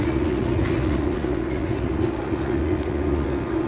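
Cabin noise on the upper deck of a moving double-decker bus: steady engine and road rumble with a constant hum.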